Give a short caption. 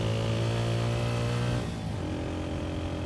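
Motorcycle engine under way, revving up through the gears.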